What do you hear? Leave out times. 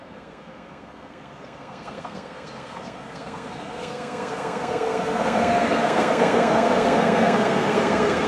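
Freight train hauled by two class 186 electric locomotives approaching and passing.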